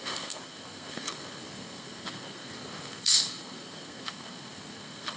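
Swiss Army knife being handled: a few faint clicks, then one sharp metallic snap about three seconds in as a tool springs into place.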